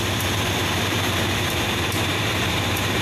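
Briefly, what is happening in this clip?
GE diesel-electric locomotive's engine running close by with a steady low rumble.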